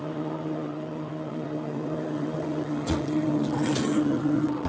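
A knife cutting through a block of butter on a plastic cutting board, with a few short knocks and scrapes of the blade on the board about three seconds in and near the end, over a steady electrical appliance hum.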